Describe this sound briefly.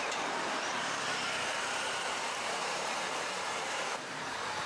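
Steady road traffic noise: an even rush of passing vehicles with no distinct events.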